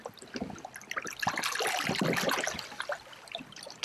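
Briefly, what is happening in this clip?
A plastic fishing kayak knocking and bumping as a person shifts his weight and stands up in it, with water splashing against the hull. The knocks are irregular.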